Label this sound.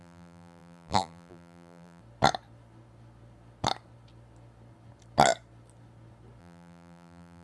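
burp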